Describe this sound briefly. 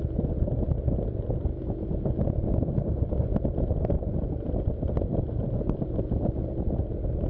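Honda NC700's parallel-twin engine running as the motorcycle rides over a gravel track, with rattling and small clicks from the stony surface and wind on the microphone.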